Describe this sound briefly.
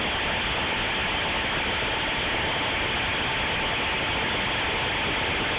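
Router spindle of a CNC milling machine running steadily while its bit mills a copper-clad circuit board: a loud, unbroken whine and hiss of the motor and cutting.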